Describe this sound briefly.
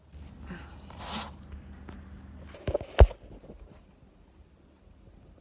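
Handling noise from a phone camera being moved and set down on a rubber gym floor.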